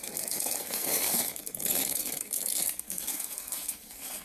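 Plastic snack packets crinkling and rustling as they are handled and packed into a plastic bin, easing off near the end.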